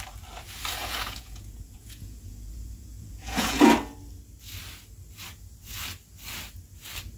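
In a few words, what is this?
broom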